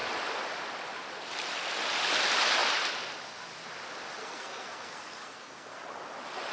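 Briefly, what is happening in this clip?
Black Sea surf.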